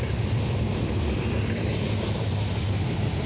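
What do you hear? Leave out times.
Freight cars rolling past close by: a steady rumble and clatter of steel wheels on jointed rail.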